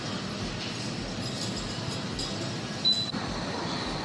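Steady gym background noise, with a single sharp metallic clink from the cable machine's hardware about three seconds in.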